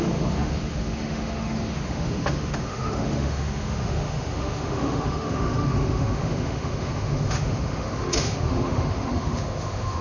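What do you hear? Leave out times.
Steady low rumble of distant motor vehicles.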